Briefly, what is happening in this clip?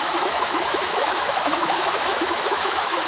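Shallow river flowing over a rocky bed: a steady rushing babble of water over the stones, with brief small splashes here and there.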